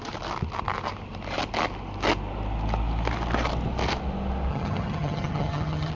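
Plastic bubble wrap crinkling and crackling as it is handled and pulled loose from a boxed shotgun. A steady low engine hum, like a motor vehicle running nearby, comes in after about a second and continues underneath.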